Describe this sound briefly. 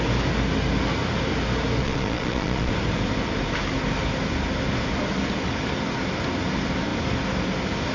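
Steady low rumble and hiss of background noise, with a few faint ticks.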